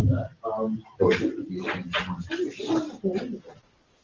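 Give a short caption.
Indistinct speech, talk that the recogniser could not make out.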